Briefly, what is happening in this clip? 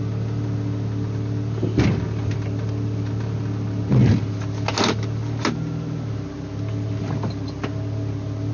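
Mercedes-Benz W210 E320 engine idling steadily, heard from inside the cabin.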